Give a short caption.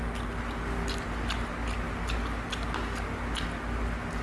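A person chewing close to the microphone.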